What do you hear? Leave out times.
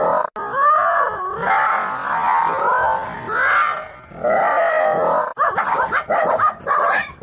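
A dog makes drawn-out, wavering calls.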